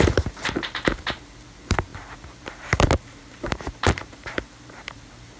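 Handling noise of a mobile phone being picked up and set in place: a run of knocks, thumps and rubbing close to the microphone, the loudest a little after two and a half seconds in, thinning to a few light clicks near the end.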